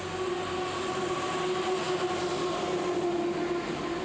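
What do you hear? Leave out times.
Street traffic passing below.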